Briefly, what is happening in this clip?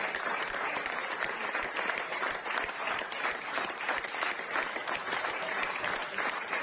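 Audience applauding, dense and steady clapping from many people.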